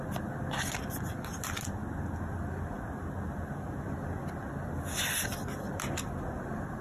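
Tarot cards being slid off the front of a deck and tucked behind it by hand: a few short papery scrapes and flicks, the longest just before five seconds in, over a steady low background hum.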